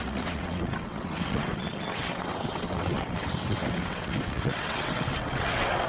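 Loud wind buffeting the microphone, a rough, uneven rumble, with a vehicle running underneath.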